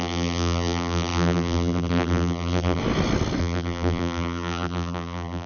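Small engine of a three-wheeler ATV running hard under throttle as it climbs a steep dirt hill, easing off slightly near the end.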